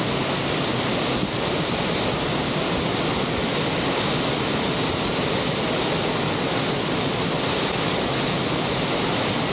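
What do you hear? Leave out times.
Steady, unbroken rush of the Horseshoe Falls at Niagara: a great mass of water falling, heard as an even, continuous noise.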